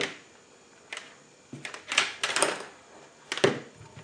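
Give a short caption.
Hands handling spliced charger wires on a tabletop: a series of short rustles, scrapes and light knocks.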